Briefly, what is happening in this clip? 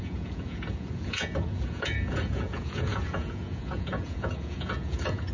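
Scattered metal clicks and clinks as a front brake caliper is held against the hub and its mounting bolts are threaded in by hand, with a few sharper knocks.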